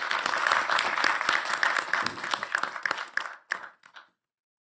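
Applause: a dense run of hand claps that thins to a few scattered claps and stops about four seconds in.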